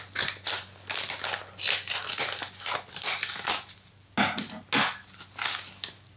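Scissors cutting open a paper envelope: a run of short, crisp snips and paper crinkling, two or three a second, with a brief pause about four seconds in.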